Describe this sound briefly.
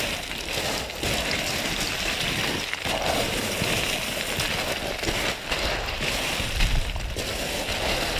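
Loose scree stones crunching and sliding under boots as a hiker runs down a scree slope.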